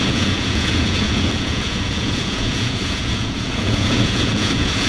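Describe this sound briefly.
Dirt bike engine running steadily while riding along, with its rumble and road noise filling the sound.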